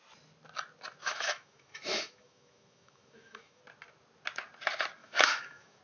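Semi-automatic pistol being handled: a scatter of short, sharp metallic clicks and clacks as its magazine is worked, the sharpest clack near the end.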